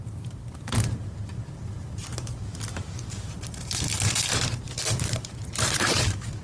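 A foil Topps Chrome trading-card pack being torn open and its wrapper crinkled, in three short crackly bursts over the second half, after a faint tap about half a second in.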